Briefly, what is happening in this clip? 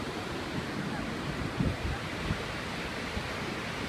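Ocean surf breaking and washing up a sandy beach: a steady rush of white water that swells and eases several times.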